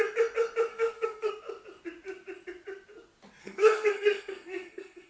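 A man laughing hard in a high 'hee hee hee', about five quick pulses a second: one long run, a short catch of breath about three and a half seconds in, then a louder second run that trails off at the end.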